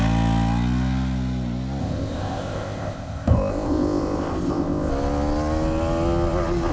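Bajaj Dominar 400's 373 cc single-cylinder, liquid-cooled engine accelerating hard through the gears on a top-speed run. The pitch climbs and drops back at each of several upshifts.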